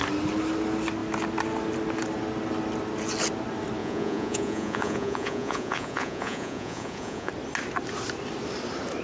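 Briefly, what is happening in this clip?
Scattered sharp clicks and taps from a squeeze bottle of polishing compound being handled and dabbed onto a foam polishing pad.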